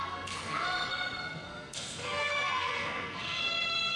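Naginata performers' kiai shouts: long, high-pitched drawn-out calls from young women, overlapping one another, with new shouts starting sharply about half a second in, about two seconds in and again near the end, ringing in a large gym.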